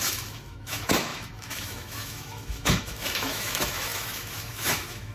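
Plastic-bagged merchandise being handled and set down on a table: packaging rustling, with four sharp slaps of packages, the loudest about a second in.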